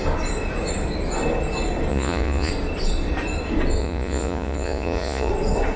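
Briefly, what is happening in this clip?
A metro train running in the station, a steady rumble with a thin high wheel squeal, under footsteps climbing stone stairs.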